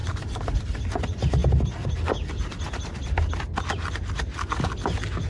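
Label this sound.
scrubbing brush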